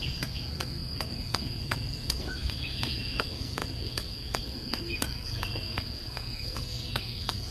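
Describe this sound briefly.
Steady high-pitched drone of crickets, with birds chirping now and then and faint light clicks throughout.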